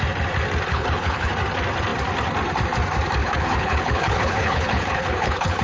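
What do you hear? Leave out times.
Single-cylinder 24-horsepower diesel engine of a three-wheeled công nông truck, heard close up, running at low speed with a steady fast chugging.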